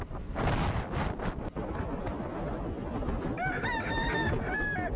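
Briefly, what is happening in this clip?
Wind rushing over a motorcycle rider's camera, with road and traffic noise, while riding.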